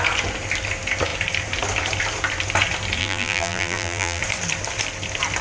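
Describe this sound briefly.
Chicken pieces deep-frying in hot oil in an aluminium wok, being fried until dry and crisp: a steady sizzle thick with small crackles.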